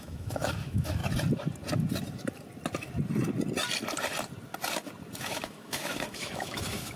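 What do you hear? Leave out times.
Metal hand trowel scraping and digging into wet, stony mud, many short strokes, mixed with water splashing and trickling as the mud is scooped and rinsed.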